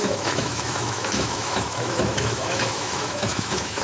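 Silicone spatula stirring and mashing a soft, wet bread-and-khoa mixture in a nonstick pan, with a few light clicks as it knocks the pan, over the faint bubbling of the simmering halwa.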